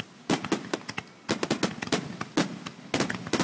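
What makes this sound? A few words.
fireworks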